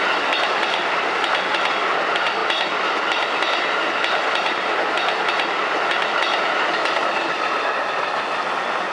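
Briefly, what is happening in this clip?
Shin-Keisei 8900 series electric train passing close by, its wheels clicking over the rail joints.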